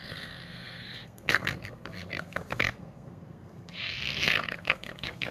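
Small dog snapping its jaws at the air in play: two runs of quick teeth clicks, about a second in and again near the end, between stretches of hiss.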